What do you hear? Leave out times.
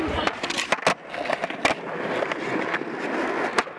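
Skateboard wheels rolling on smooth concrete with a steady rumble, broken by several sharp clacks.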